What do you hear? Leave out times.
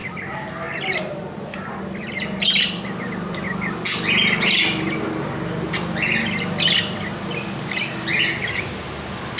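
Budgerigars chirping and chattering: many short, sharp calls in quick, irregular succession.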